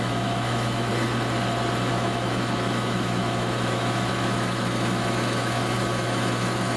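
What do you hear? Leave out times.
Drill press switched on with a click.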